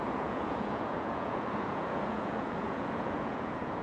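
Steady city traffic noise, an even rush with no distinct events standing out.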